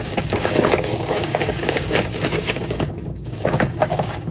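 A vinyl record album and its packaging being handled: irregular rustling and crinkling with small taps and scrapes.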